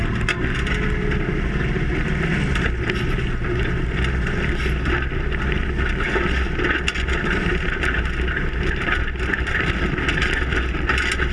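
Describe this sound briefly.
Ford Raptor prerunner truck driving fast over a desert dirt track: the engine and exhaust run under load together with a steady rush of wind, tyre and chassis noise.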